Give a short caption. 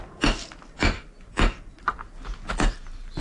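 Long-handled metal tool striking stones and earth around the base of a wooden post, packing them in to set the post upright.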